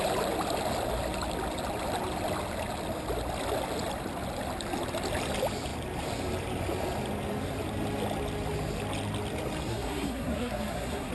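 Water rushing and lapping along the hull of a small semi-rigid boat moving at speed under an electric motor, with a faint low hum. The wash of water is steady throughout.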